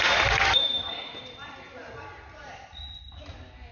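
Gymnasium noise during a volleyball match: voices and sharp knocks, echoing in the hall. It is loud for the first second, then drops off suddenly, leaving faint voices.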